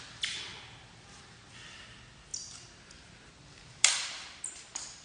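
Steel rapier blades clashing in a fencing bout: several sharp clinks, each with a brief high ring, the loudest about four seconds in.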